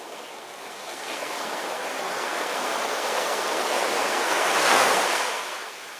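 Sea surf: a single wave swelling slowly, peaking about four and a half seconds in, then washing away.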